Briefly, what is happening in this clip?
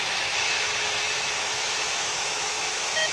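Airbus A320neo's CFM LEAP-1A turbofan engines running at taxi power: a steady hiss with a faint whine, easing off slightly as the aircraft rolls away.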